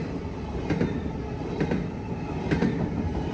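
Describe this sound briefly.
Freight cars of a long CN train rolling past close by.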